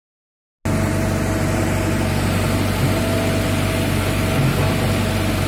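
Komatsu PC75 hydraulic excavator's diesel engine running at a steady speed as the arm and bucket are worked. The sound cuts in suddenly out of silence about a second in.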